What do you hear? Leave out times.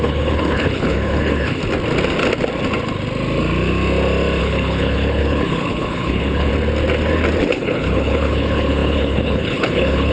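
Yamaha Riva scooter engine running under varying throttle while riding off-road, its pitch rising and falling several times.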